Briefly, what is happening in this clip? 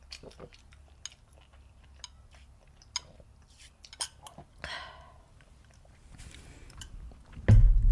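Close-miked chewing of fried shrimp.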